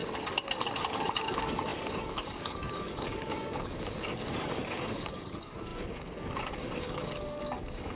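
Wind buffeting the microphone and water rushing along the hull of a sailboat heeled over and moving fast through choppy water, a loud, steady rumbling noise.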